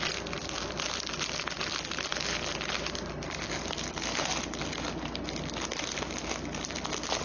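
Clear plastic bags of acrylic crystal drills crinkling and rustling as they are handled, with a continuous run of fine crackles.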